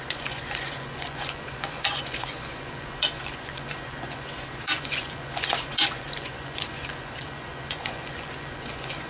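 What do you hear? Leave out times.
Wooden chopsticks stirring sliced vegetables in water in a saucepan: irregular clicks and taps against the pot, a few of them louder, with small wet sloshing sounds.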